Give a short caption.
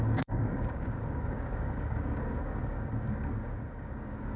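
Mercedes-Benz W124-series car driving on an open road: steady engine and tyre-on-road rumble.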